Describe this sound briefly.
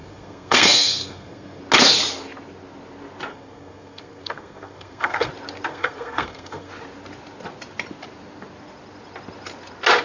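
Pneumatic light framing nail gun firing nails into the wooden top piece of a bay window frame.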